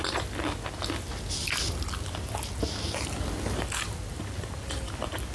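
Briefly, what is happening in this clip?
Close-miked chewing of a mouthful of crispy battered fried mushroom.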